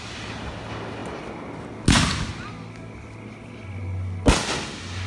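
Aerial firework shells bursting: two loud, sharp bangs about two and a half seconds apart, then a fainter pop near the end.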